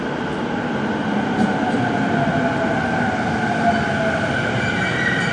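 Toei 10-300 series electric train pulling into the station and slowing, with steady high whining tones and a tone that falls in pitch as it brakes, growing gradually louder as it comes in.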